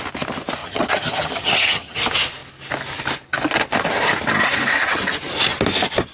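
Cardboard trading-card box being opened and handled by hand: flaps pulled and an inner cardboard insert slid out, with irregular scrapes, rustles and light clicks.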